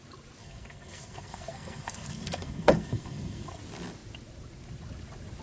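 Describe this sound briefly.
Canoe being paddled on choppy water.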